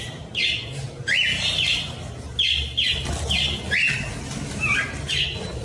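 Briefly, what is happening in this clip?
Cockatiels calling over and over.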